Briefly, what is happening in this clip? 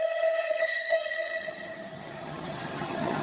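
A train passing through a station on the West Coast Main Line.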